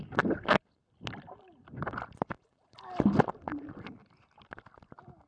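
Pool water splashing and churning right against a waterproof camera, in ragged bursts that cut off suddenly twice.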